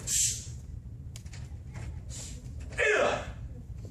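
A sharp hissing exhale shortly after the start, then a loud, short shout about three seconds in. These are a taekwondo practitioner's breath and kihap shout, which go with the strikes of the drill.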